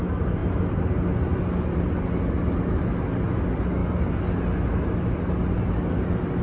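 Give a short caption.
Steady ambient noise of a vast prayer congregation while the prayer is in a silent pause, with a constant low hum underneath and faint short high chirps now and then.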